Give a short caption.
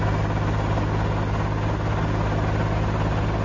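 Wirtgen W1000 asphalt milling machine running close by.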